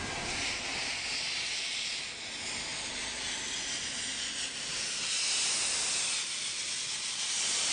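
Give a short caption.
Steam locomotive setting off with its cylinder drain cocks open, giving a loud, steady hiss of escaping steam.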